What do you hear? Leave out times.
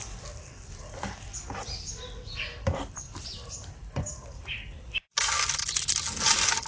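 Water poured into a hot pan of frying onion, tomato and carrot, sizzling briefly. Later a dry block of instant noodles is crushed and broken apart by hand over a metal tray, a long run of crisp crackling and crunching.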